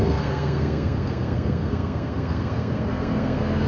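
City street traffic: motor scooters and cars running past, a steady mix of engine hum and road noise.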